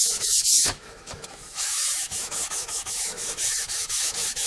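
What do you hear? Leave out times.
220-grit sandpaper rubbed by hand over an oak board in runs of quick back-and-forth strokes, with short pauses between runs. This is the fine finishing pass that breaks the edges and smooths the surface before oiling.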